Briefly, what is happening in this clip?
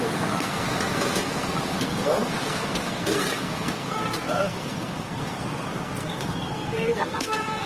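Busy roadside ambience: indistinct background chatter over steady traffic noise, with occasional vehicle horn toots and scattered clicks of steel serving utensils.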